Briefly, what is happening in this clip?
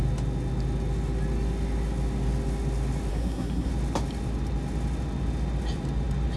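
Cabin noise inside an Airbus A320 during pushback.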